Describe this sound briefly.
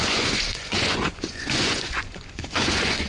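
Footsteps crunching in snow, about seven steps at a slow walking pace.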